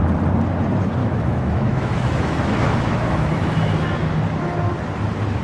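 A steady rushing ambience with a low rumble, like wind or distant traffic. It swells a little around the middle, and a few faint, brief tones come in during the second half.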